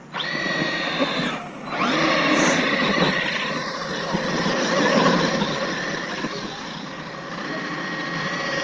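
Traxxas Maxx electric RC monster truck's brushless motor and drivetrain whining as it accelerates and drives through snow. The whine rises in pitch about half a second in, drops out briefly near two seconds, then rises again and carries on until just before the end.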